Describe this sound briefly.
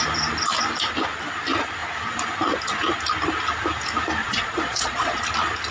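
People eating rice and curry with their hands: faint, irregular small clicks and smacks of chewing and fingers working the rice.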